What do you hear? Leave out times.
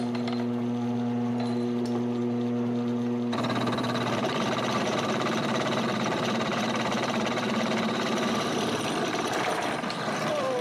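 Homemade wooden milling machine's spindle running slowly while an end mill plunges into steel, a steady mechanical hum with the grinding of the cut. The machine vibrates heavily under the cut.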